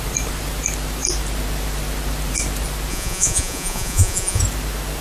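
Computer keyboard keystrokes as a terminal command is typed: scattered single clicks about a second apart, coming closer together in the second half, with a couple of duller knocks about three and a half seconds in.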